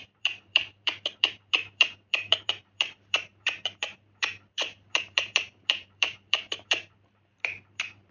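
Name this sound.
lorikeet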